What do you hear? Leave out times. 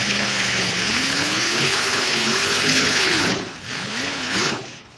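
Supercharged engine of a super modified four-wheel-drive pulling truck at full throttle under load on the sled.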